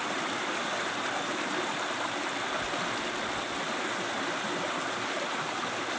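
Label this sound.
river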